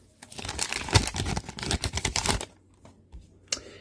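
Crinkling of a hockey card pack wrapper as the next pack's cards are pulled out of it, lasting about two seconds. A single sharp click follows near the end.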